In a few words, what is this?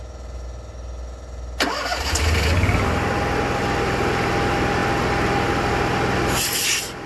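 generator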